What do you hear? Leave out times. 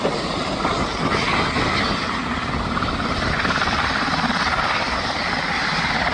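Sikorsky MH-60T Jayhawk helicopter, with its twin General Electric T700 turboshaft engines and main rotor running on the ground, makes a loud, steady drone. A low hum in it comes and goes.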